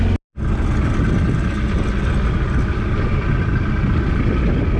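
A boat's Mercury 115 outboard motor running steadily, with water and wind noise. The sound drops out for a split second about half a second in and stops abruptly near the end.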